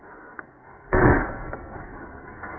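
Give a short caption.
A key working a brass doorknob lock.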